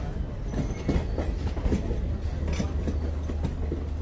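Slow-moving passenger train rolling along, its wheels clattering irregularly over rail joints and points above a steady low rumble.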